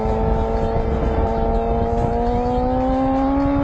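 Suzuki GSX-R1000 inline-four engine under throttle, its pitch climbing steadily as the bike accelerates and rising faster about three seconds in, with wind rushing over the microphone.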